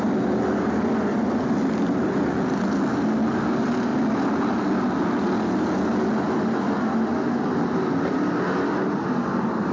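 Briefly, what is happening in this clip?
A pack of BriSCA F1 stock cars' V8 engines running around the oval, a steady loud din with engine notes that rise and fall as the cars accelerate and lift off.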